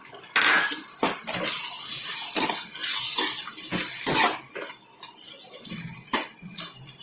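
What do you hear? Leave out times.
Stainless steel slotted ladle stirring chopped tomatoes and onions in a metal kadhai, scraping and clinking against the pan in irregular knocks.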